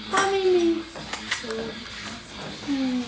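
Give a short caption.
A few brief wordless voice sounds, with sharp clicks or clinks in between.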